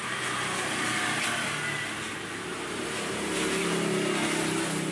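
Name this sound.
vehicle engine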